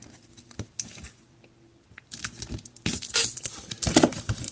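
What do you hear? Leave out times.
Plastic shrink-wrap on a cardboard box being picked at with the fingers, light scattered ticks.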